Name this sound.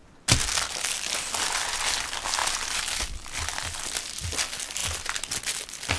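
plastic wrapper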